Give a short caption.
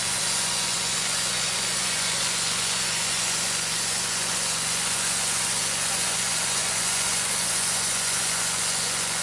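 Homemade band sawmill running steadily: its gasoline engine drives the band blade through a mesquite log on an easy first pass, an even engine drone under the hiss of the blade cutting.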